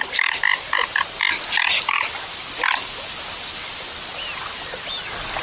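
A string of about eight short animal calls, three or four a second, then one more call about three seconds in, followed by only a faint steady background.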